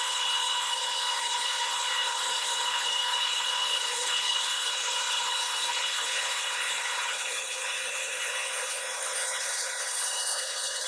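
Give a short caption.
Makita 3709 trim router (530 W) running at full speed, its bit cutting a circle through a thin wooden board on a circle-cutting guide. A steady high motor whine over the rasp of the cut.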